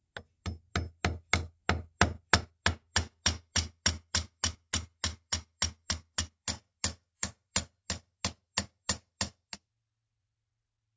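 Hammer tapping a pin punch to drive out the pin in the turn-screw hub of a Millers Falls 207 bench drill: a steady run of about thirty sharp metal taps, roughly three a second, stopping about nine seconds in.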